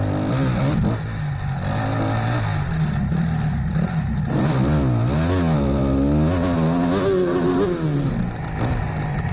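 Off-road motorcycle engine under racing load, revving up and dropping back again and again as the throttle is worked, the pitch swinging up and down every second or so.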